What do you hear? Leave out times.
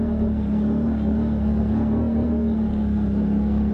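Can-Am Outlander XMR 1000 ATV's V-twin engine running under way at a steady pull.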